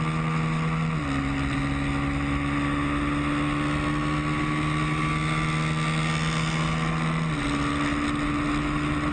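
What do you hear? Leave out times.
Moto3 racing motorcycle engine heard onboard, held at high revs with a steady hiss of wind over the microphone.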